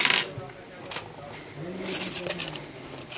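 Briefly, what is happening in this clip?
Rubbing and scraping on a phone's metal midframe as it is cleaned of old adhesive and dust.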